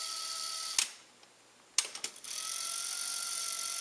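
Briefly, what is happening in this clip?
Bang & Olufsen Beocord 5500 cassette deck fast-winding a tape.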